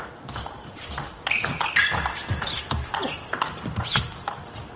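Table tennis rally: the celluloid ball clicking sharply off rubber paddles and the tabletop in quick irregular succession, with short high squeaks between the hits.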